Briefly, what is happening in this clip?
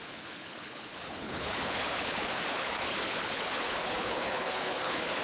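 A freight train's locomotive running alongside, heard from a vehicle pacing it, with heavy wind rumble and a few steady engine tones.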